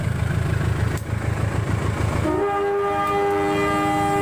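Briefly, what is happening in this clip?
Indonesian CC 201-class diesel locomotive horns sounding Semboyan 35, the horn signal that acknowledges the departure signal.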